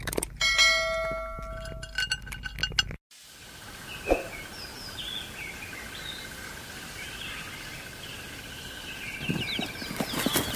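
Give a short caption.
A hen clucking low and irregularly while her chicks peep in many short high calls.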